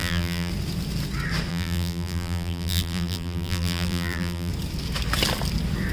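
Dry, gritty sand-and-gravel mixture being crushed and crumbled by hand in a steel pot: a steady sandy rustle with a few sharp clicks of pebbles, over a steady low rumble.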